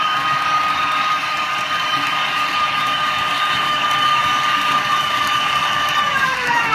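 Model electric locomotive in SBB Cargo livery, a steady high whine with several higher tones alongside, over the rumble of wagons rolling on the track. The whine falls in pitch over the last second as the locomotive slows.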